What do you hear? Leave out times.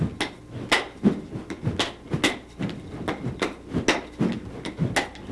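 Nunchaku swung fast through outward strikes, catches under the arm and arm switches.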